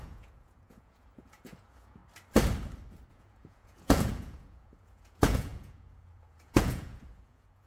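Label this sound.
axe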